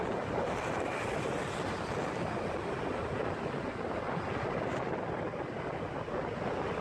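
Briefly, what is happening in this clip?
Steady wind rushing over the microphone of a camera moving with road traffic, mixed with engine and tyre noise.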